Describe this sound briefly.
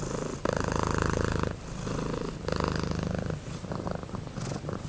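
Domestic cat purring, faint and continuous, swelling and easing with each breath in and out.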